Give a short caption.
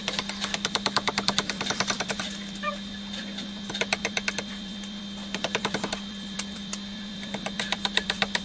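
Steel chisel tapped with a hand mallet, carving a natural-stone relief border.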